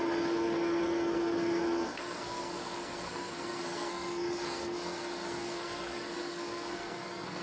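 Sunlar electric centrifugal forge blower running at full speed: a steady motor hum with a rush of air from the outlet. About one and a half seconds in it gets noticeably quieter and then runs on steadily.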